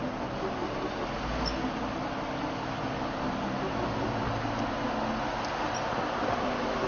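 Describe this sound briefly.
Off-road vehicle engine running at low speed while crawling over trail rocks: first a Jeep Wrangler Rubicon.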